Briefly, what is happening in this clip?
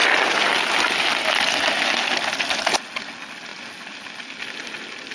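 Mountain-bike tyres crunching over a rough gravel track, heard from a moving bike, a crackly rattle with many small clicks of stones.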